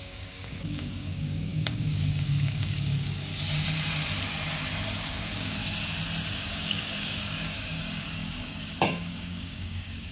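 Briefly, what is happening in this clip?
Onions and flour in butter sizzling in a hot nonstick pan as a wooden spatula stirs them.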